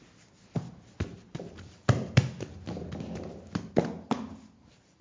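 Hands knocking back and stretching a ball of ciabatta dough on a floured work table: a run of about ten irregular slaps and taps, with soft rustling between them.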